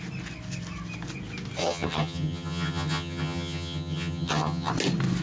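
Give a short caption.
Gloved hands packing fiberglass wool into a motorcycle open-pipe exhaust muffler: rustling and scraping with several sharp knocks as the metal pipe is handled.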